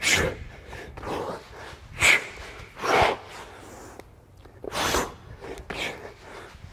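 A man's hard breathing under exertion: short, forceful exhales and gasping inhales about once a second as he works through burpees and club swings.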